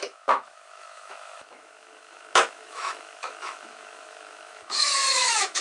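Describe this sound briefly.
Cordless impact driver driving screws through steel hinge plates into pine, in three runs of short trigger bursts, each burst falling in pitch as it stops. Single knocks of wood and tools being handled fall between the runs.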